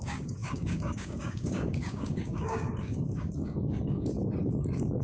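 A pit bull and a bulldog play-fighting: dog vocal noises mixed with scuffling and paws on dirt, continuing throughout with many short sharp knocks.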